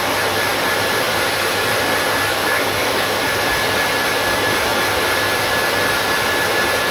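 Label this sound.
hair dryer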